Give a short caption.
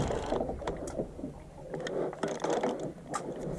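Water lapping and sloshing against a small boat's hull, with wind buffeting the microphone and scattered light knocks and clicks, while a hooked fish is reeled up.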